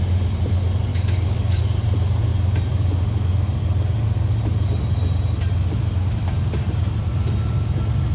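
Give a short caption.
A double-stack intermodal train rolls past at close range.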